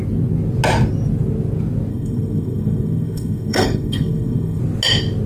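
Metal serving ladle and spoon clinking against ceramic dishes: three separate clinks, about a second in, near four seconds and just after five seconds, the last loudest with a short ring.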